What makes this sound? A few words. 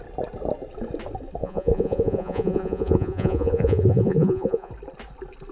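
water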